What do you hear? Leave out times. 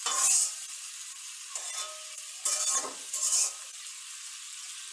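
Water-mixed spice paste of turmeric, ginger-cumin paste and chilli powder sizzling as it fries in an aluminium kadai, at the stage where the masala is cooked down.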